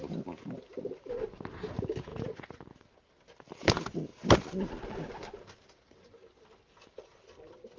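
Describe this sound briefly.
Racing pigeon sitting on its eggs with wings raised, giving low coos in two spells, the nest-defence display of a brooding bird.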